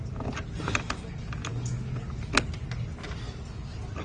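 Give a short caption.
Irregular metallic clicks and clinks of a wrench working the side-post terminal bolt on a car battery to loosen and disconnect the cable, with a few sharper clicks standing out over a low background rumble.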